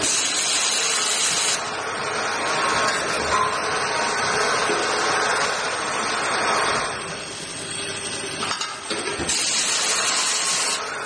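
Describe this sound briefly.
Automatic rotary-table drilling and tapping machine running.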